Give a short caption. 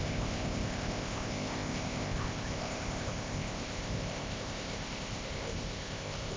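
Steady, unbroken rushing of a large waterfall, Iguazu Falls: a constant even noise with no changes.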